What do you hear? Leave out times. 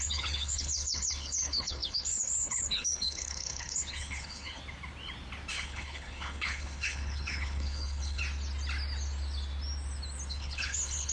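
Birds chirping and singing: many short high chirps and quick trills, over a steady low hum.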